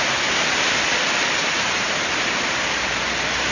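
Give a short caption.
Heavy typhoon rain pouring steadily, a dense hiss of water on roofs and ground.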